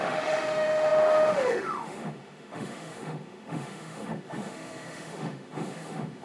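CNC router's gantry drive motors whining through a long traverse that slows down and drops in pitch about one and a half seconds in. A string of about five short moves follows, each whir rising and falling in pitch.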